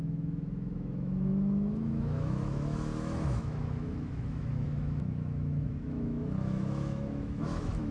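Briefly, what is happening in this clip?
Dodge Challenger R/T's 5.7-litre (345 cu in) Hemi V8 heard from inside the cabin with the windows cracked. The engine note rises and falls in pitch several times as the car accelerates and shifts through the gears.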